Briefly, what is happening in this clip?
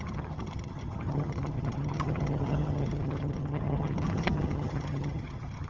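Mountain bike rolling fast down a rough dirt singletrack: a continuous tyre and wind rumble with irregular rattling and knocking as the bike bounces over stones and roots.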